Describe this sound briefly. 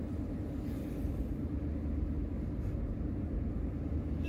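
Steady low rumble of a car driving along a city avenue, heard from inside the cabin.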